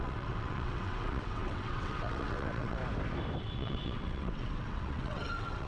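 Motorcycle running while riding along a street, a steady low rumble of engine and wind on the mic.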